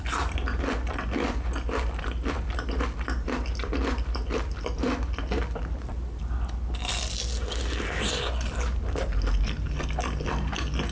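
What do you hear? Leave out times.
Close-miked eating sounds from biting and chewing a sauced rice-cake skewer.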